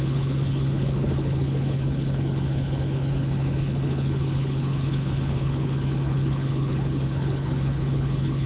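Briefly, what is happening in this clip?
Helicopter in flight, heard from on board: the engine and rotors make a steady drone with a strong, deep hum that does not change.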